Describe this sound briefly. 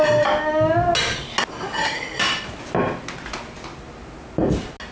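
Ceramic dinner plates clinking and ringing as they are lifted off a stack and set down on one another, a dozen or so knocks at an uneven pace.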